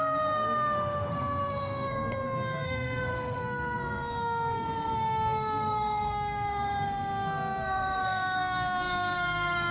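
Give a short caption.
Fire engine sirens approaching.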